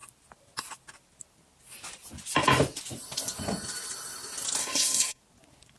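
Water splashing and running, with a sharp splash about two seconds in and a second one a second later, then cutting off suddenly. A few faint clicks come before it.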